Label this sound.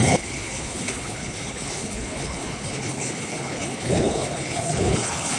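train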